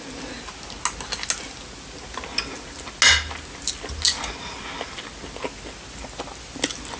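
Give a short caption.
Close-up eating sounds: chewing and mouth smacks while eating smoked catfish stew with rice, mixed with a metal fork and spoon scraping and clinking against the plate. The sounds come as irregular sharp clicks and short smacks with quiet gaps between them.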